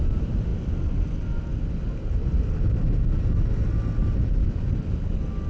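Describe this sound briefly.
Motorcycle riding at speed, its wind rush buffeting the microphone over the engine and the hiss of tyres on a wet road.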